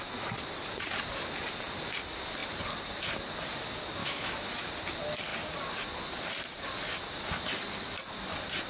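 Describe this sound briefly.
Steady high-pitched chorus of insects droning on without a break.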